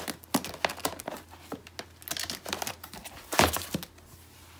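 Books and spiral-bound notebooks being handled and set into a clear plastic storage tote: paper rustling, with a string of light knocks and taps against the plastic. The loudest knock comes about three and a half seconds in.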